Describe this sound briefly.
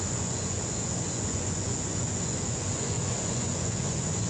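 Crickets trilling steadily in one continuous high note, over a low steady hum.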